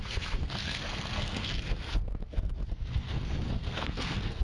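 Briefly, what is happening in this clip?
Kayak being paddled through shallow water, the paddle blades splashing and water washing around the hull, under steady wind noise on the microphone. Brief faint voices come through in places.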